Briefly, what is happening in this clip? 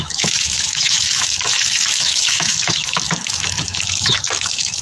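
Water streaming and dripping out of a knife-punctured plastic container as it is tipped and emptied.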